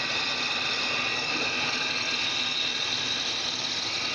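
DLG small fish feed extruder running steadily, its electric motor and extrusion screw giving an even mechanical noise with steady high-pitched tones over it.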